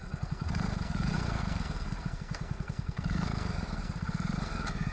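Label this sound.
motorcycle engine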